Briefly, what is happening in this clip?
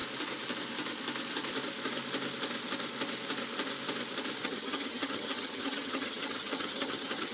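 Precisa electric adding machine running: its mechanism of levers and springs clatters in a rapid, steady stream of clicks over a low motor hum.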